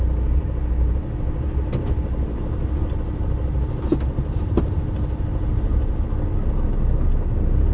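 Cab of a class one HGV, an articulated lorry, with its diesel engine running as a steady low rumble while it creeps along in slow traffic, a faint steady hum over it. Three short light clicks from the cab come about one and a half, four and four and a half seconds in.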